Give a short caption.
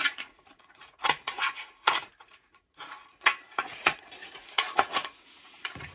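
Irregular clinks, clicks and knocks of a metal toaster body and its internal wiring being handled and turned over on a workbench while a wire is fitted to a terminal.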